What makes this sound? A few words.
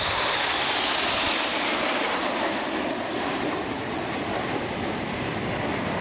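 jet aircraft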